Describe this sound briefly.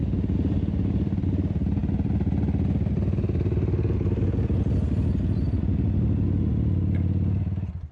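Sport ATV engine running steadily while the quad is ridden along a rocky dirt trail, heard close up from the rider's seat.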